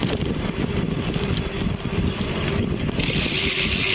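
Wind buffeting the microphone on a moving motorcycle, a loud, irregular low rumble over the road and engine noise. About three seconds in, a loud high hiss joins and runs on past the end.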